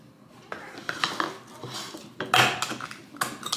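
Ceramic bowls clinking and knocking on a hard countertop as cat meals are set out: a scattered series of short sharp clinks and taps, busiest in the second half.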